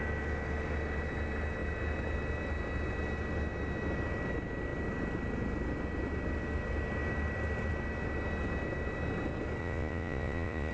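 Helicopter running steadily: a continuous low throb of the rotor and engine with a steady high whine over it.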